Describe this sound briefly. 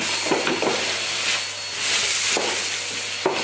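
Numatic Hetty canister vacuum cleaner running while sucking up renovation grit and dust from bare floorboards. Its steady hum is broken by frequent small clicks and rattles as debris is drawn into the hose.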